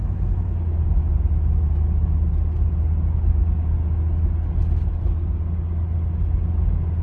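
Steady low drone of a car at highway cruising speed, heard from inside the cabin: engine hum and tyre and road noise.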